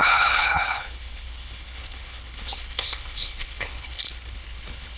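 A bright ringing sound lasting about a second, then half a dozen light, scattered clicks.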